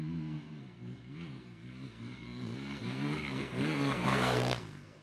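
Dirt bike engine revving up and down over and over as the rider works the throttle, with its loudest, longest climb in pitch about four seconds in, then dying away quickly.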